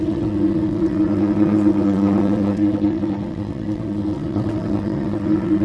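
Single-disc rotary floor polishing machine running with a steady motor hum while its pad grinds over a marble floor. The level swells and eases slightly as the machine is swept from side to side.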